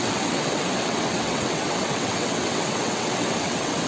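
Snowmelt water gushing out from under the rock and cascading over boulders in a narrow rocky chute: a loud, steady rush.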